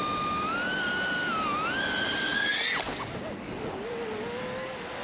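FPV racing quadcopter's motors (T-motor F60 ProV 2020kv on a 5-inch quad) whining under throttle, the pitch climbing for about three seconds, then dropping off abruptly into a lower, quieter whine that slowly rises again, with a rush of wind.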